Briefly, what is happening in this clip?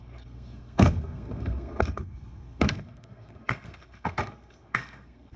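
Large orange balls knocking into a wet green plastic channel and against each other, with a short rumble as they roll down. There is a series of sharp knocks.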